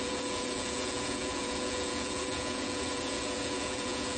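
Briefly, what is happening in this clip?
TIG welding arc running steadily as a bead is laid on mild-steel plate ground clean of its mill scale: an even hiss with a constant hum in it. It is a smooth, stable arc with little spatter, as expected on clean base metal.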